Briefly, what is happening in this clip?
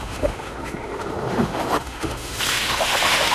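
Raw porcelain clay being stirred and sloshed by hand in water to dissolve it into slip.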